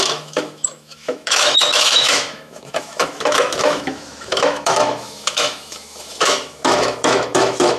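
A jointer-planer's blade guard being moved aside to uncover the cutterhead: a run of knocks and clicks, with scraping near the start and about one and a half seconds in.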